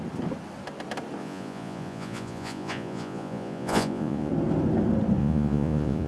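Light metal clicks and clinks of a T-handle socket wrench on the scooter engine's valve cover bolts, with one sharp clank about four seconds in as the tool comes away, over a steady low outdoor rumble.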